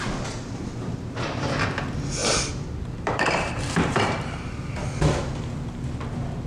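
A kitchen trash can being handled: the plastic bin liner rustles, then several sharp knocks and clunks of the can and its lid, the loudest about halfway through. The sound cuts out briefly near the end.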